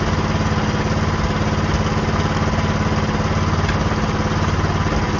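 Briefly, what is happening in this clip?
Mini excavator engine idling steadily.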